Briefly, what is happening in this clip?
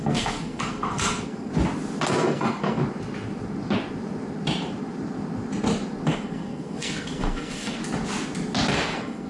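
Scattered clicks and knocks of a power cord and extension cord being handled and plugged in.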